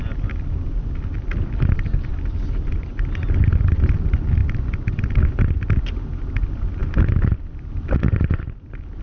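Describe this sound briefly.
Inside a vehicle's cabin driving a rough dirt road: a steady low rumble of engine and tyres, with frequent knocks and rattles as it goes over bumps.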